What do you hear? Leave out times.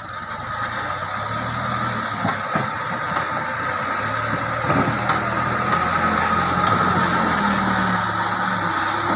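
JCB backhoe loader's diesel engine running, its note rising and falling in surges as the front loader scoops oil palm fruit bunches and lifts them into a bin.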